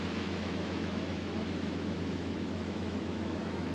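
Fishing boat's engine running steadily underway: a constant low drone mixed with the rush of the wake and wind.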